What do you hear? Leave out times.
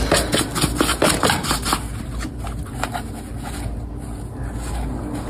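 A cat rolling and pawing about in shallow cardboard boxes of toys.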